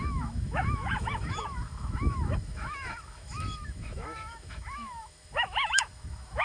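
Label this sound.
coyote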